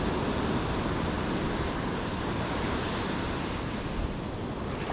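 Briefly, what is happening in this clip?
Surf breaking and washing on a beach, swelling and easing, with wind on the microphone.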